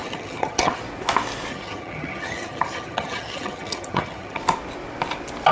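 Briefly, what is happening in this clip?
A wooden spoon scrapes and taps against a plastic tub as soft lard is scooped out onto raw pork in a pot. It makes a scatter of light knocks and scrapes.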